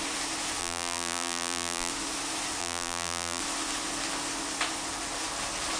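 Raw chicken pieces sizzling in hot oil in a pan with shallots and spices, an even steady hiss over a low steady hum, just after the chicken went in. A single light knock about five seconds in.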